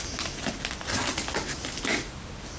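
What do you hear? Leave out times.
Paper wrapping being crumpled and torn off a small cardboard parcel by hand, in irregular crinkling rustles and tears.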